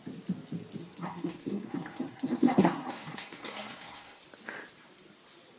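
A Yorkshire terrier makes soft, quick, irregular sounds while holding a ball in its mouth, loudest about two and a half seconds in and dying away near the end.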